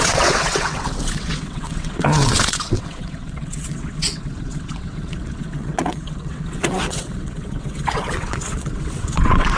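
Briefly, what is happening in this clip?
Water splashing as a hooked lukanani (peacock bass) fights at the surface on the line.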